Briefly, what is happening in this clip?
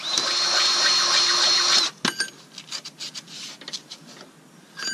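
Cordless drill running under load in two bursts.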